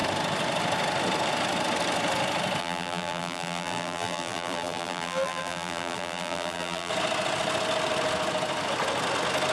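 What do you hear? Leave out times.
Long-tail boat engines running under load, driving propellers on long shafts.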